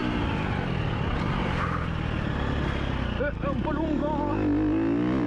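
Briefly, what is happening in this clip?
KTM motocross bike engine heard close up from on board, revving hard and falling away again and again as the throttle is opened and shut on the dirt track.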